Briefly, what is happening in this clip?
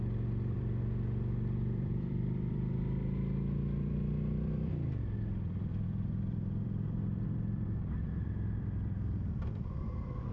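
Honda Shadow Spirit 750's V-twin engine under way.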